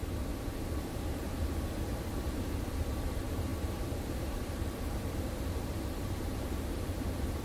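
Steady hissing noise over a low rumble, with a faint steady tone running through it.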